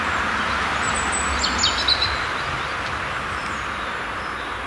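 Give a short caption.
A red regional diesel multiple unit approaches and brakes to a stop at the halt.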